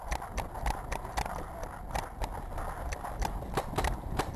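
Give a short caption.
Footsteps crunching through dry leaf litter and twigs on a forest floor, with knocks and rustling from the handheld camera jostling.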